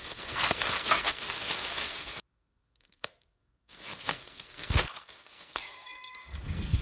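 White plastic bag rustling and crinkling as it is handled and filled, a dense crackle of small clicks. It cuts to silence for about a second and a half partway through, then the rustling resumes.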